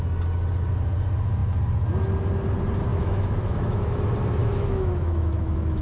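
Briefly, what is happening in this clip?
Semi-truck's diesel engine running under way, heard from inside the cab as a loud, steady low drone.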